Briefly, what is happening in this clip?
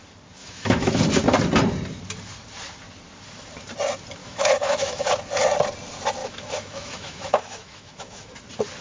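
Hand-handling sounds at a metal lathe: scattered clicks, knocks and clinks of metal tools and parts.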